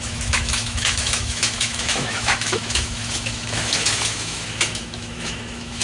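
Branches and twigs of a small, mostly bare tree cracking and snapping as it is pulled over by hand, with a run of sharp snaps and a brushy rustle as the limbs are dragged through the brush, loudest about four seconds in and again near the end.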